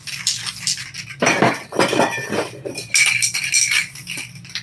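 Aerosol spray-paint can being handled and shaken, its mixing ball and metal body giving sharp clinks and rattles, with a short hiss of paint spraying about three seconds in.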